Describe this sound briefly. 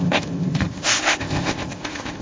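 Wooden workpieces being handled on a workbench: scattered knocks and clicks, with two short scraping sounds as boards are slid across the bench.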